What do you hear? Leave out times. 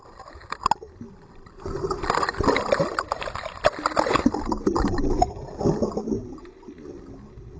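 Churning, bubbling water heard through a submerged camera housing.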